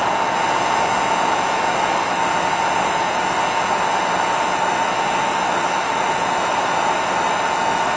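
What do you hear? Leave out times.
Handheld electric heat gun running on low, a steady rush of blown air with a thin constant whine, heating heat-shrink tubing on a wire.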